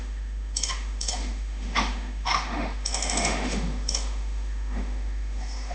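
Computer mouse and keyboard clicks: scattered single clicks and a quick run of about six near the middle, over a faint steady low hum.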